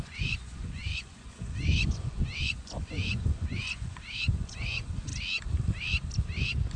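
A bird calling over and over, short high notes repeated about twice a second, over a low fluctuating rumble.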